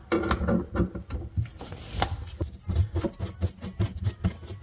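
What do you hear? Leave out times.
Light, irregular clicks and taps of a wrench and metal fittings as the braided supply-line nuts are tightened onto the angle shut-off valves under the sink.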